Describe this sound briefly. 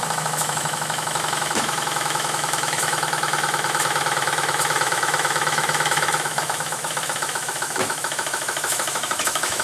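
Late-1930s Jensen No. 25 toy live-steam engine running with a fast, even mechanical clatter.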